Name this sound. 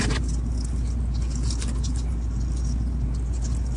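ticks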